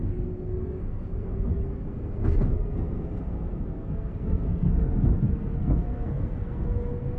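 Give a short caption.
Keihan 2200 series electric train heard from inside the car while running. The traction motor whine rises steadily in pitch as the train gathers speed, over a constant rumble of wheels on rail, with a few sharp knocks from the track.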